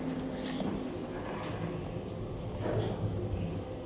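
Low, steady hum inside a moving elevator car, with faint clicks and rustle from a handheld phone.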